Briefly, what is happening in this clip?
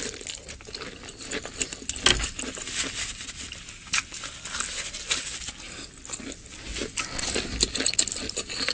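Close-miked chewing of spicy snow fungus (white tremella) in chili sauce: a steady run of crisp crunches and wet mouth clicks.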